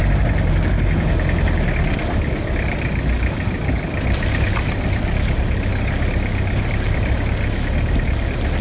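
Jeep engine running and tyres on a rough dirt and stone track, heard from inside the cabin as a steady low engine drone with road noise.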